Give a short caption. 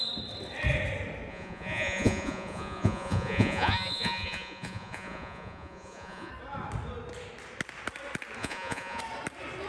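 Basketball game in a gym: a basketball bouncing on the hardwood court, sneakers squeaking now and then, and voices of players and spectators echoing in the hall.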